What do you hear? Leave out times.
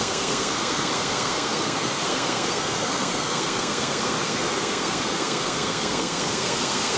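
Steady rush of water pouring over a low river weir.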